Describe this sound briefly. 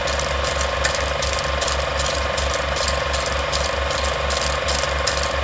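Running film projector: a rapid, even mechanical clicking over a steady motor hum.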